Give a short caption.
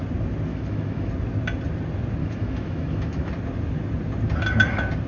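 A spoon clinking against a glass measuring cup as boiled yellow squash is scooped into it.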